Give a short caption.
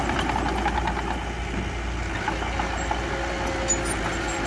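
Diesel engine of heavy earthmoving machinery running steadily.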